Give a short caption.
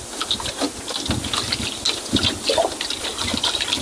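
Water lapping and splashing against the hull and bamboo outrigger of a small wooden outrigger boat sitting on a calm sea: soft, irregular small splashes and drips over a faint hiss.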